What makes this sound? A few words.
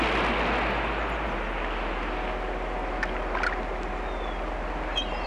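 ocean water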